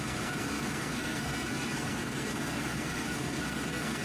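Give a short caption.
Steady drone of projection-booth cooling fans and ventilation, with a thin high whine holding one pitch throughout.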